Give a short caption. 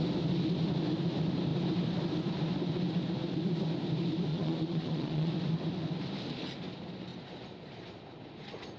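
A 1938 Tube Stock train on the London Underground pulling out of a deep-level station and running off into the tunnel: a loud, steady rumble and roar of wheels on rail, echoing in the tunnel.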